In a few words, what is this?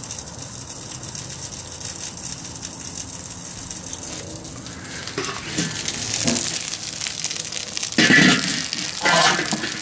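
grill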